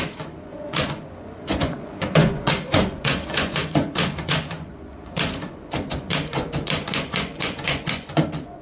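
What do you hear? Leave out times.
Portable manual typewriter being typed on.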